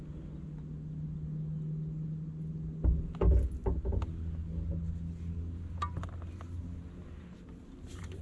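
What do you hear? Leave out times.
Bow-mounted electric trolling motor running steadily at slow trolling speed, a low hum with shifting pitch.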